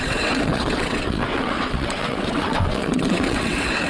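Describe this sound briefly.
Mountain bike being ridden over a rough dirt trail: the chain and frame rattle steadily over roots and bumps, with a few sharp knocks, and wind on the microphone.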